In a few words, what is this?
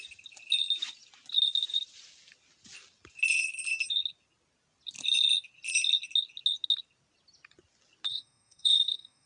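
bell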